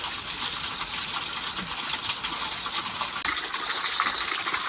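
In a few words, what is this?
water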